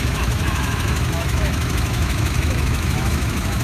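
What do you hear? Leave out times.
Antique engines idling and running slowly and steadily: a vintage tractor, and a 1913 International Auto Buggy chugging past, with voices in the background.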